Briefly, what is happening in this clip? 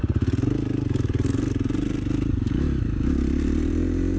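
KTM 350 SX-F's single-cylinder four-stroke engine, ridden hard around a motocross track, its revs rising and falling again and again through the gears and corners.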